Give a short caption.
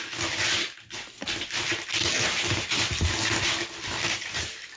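Bare feet pressing and grinding Bugles corn snacks into crumbs: dense crunching and crackling in runs, broken by brief pauses between presses.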